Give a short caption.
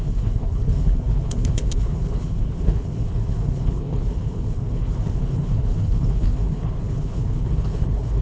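Steady low road and engine rumble of a car driving, heard from inside the cabin, with a few faint clicks.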